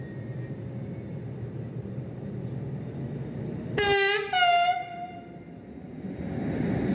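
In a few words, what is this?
train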